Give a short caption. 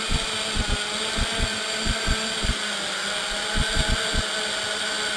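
Multirotor octocopter's eight electric motors and propellers buzzing in flight overhead, the pitch wavering up and down as the throttle changes. Frequent low buffeting thumps on the microphone run beneath it.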